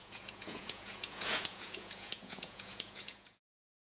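Small steel hand-plane parts handled on a workbench: a string of sharp metal clicks and short scrapes, with a longer scrape about one and a half seconds in. The sound cuts off suddenly a little past three seconds in.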